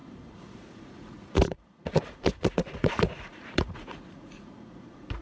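A series of sharp knocks and bangs: one loud one about one and a half seconds in, then a quick run of five or six about a second later, and a few fainter ones after.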